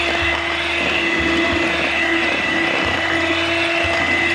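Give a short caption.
Electric hand mixer running steadily, its beaters whirring through chilled cream and crushed Oreos in a stainless steel bowl.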